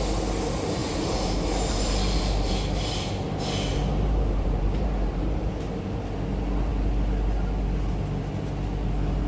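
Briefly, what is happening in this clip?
MTR Island Line Q-Train running through a tunnel, heard from inside the car: a steady low rumble of wheels and running gear.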